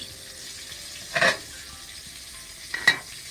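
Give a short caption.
Chicken frying in hot oil in a pan, a steady sizzle.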